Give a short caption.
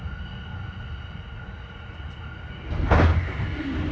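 Inside a moving E531-series commuter train.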